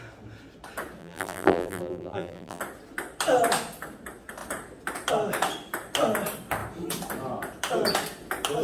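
Celluloid-type plastic table tennis balls clicking off rubber paddles and bouncing on the table in a fast run during a multiball forehand drive drill, starting in earnest about one and a half seconds in. Short shouts are mixed in with the strokes.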